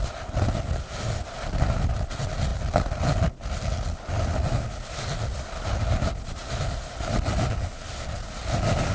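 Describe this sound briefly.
Long fingernails scratching on the cover of a hardcover notebook, a continuous close-up scratching with a low rumble beneath it.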